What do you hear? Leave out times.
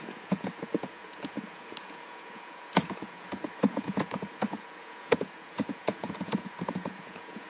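Typing on a computer keyboard: irregular runs of key clicks over a faint steady tone.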